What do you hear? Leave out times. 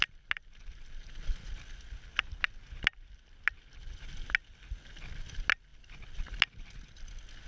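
Mountain bike descending a rough dirt-and-gravel trail at speed: tyres rumbling over the ground, with frequent sharp clicks, knocks and rattles from the bike over bumps.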